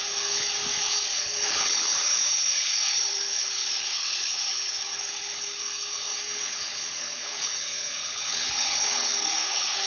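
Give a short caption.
Blade 400 3D electric RC helicopter in flight: a steady high-pitched motor and gear whine over the swish of the spinning rotor blades.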